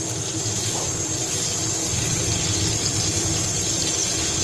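Stuffed round gourds (tinda) sizzling steadily in hot ghee in a frying pan on a low flame, while they are turned over to fry the other side.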